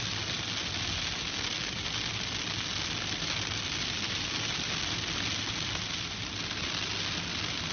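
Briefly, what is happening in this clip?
Steady low road and engine rumble inside a moving car.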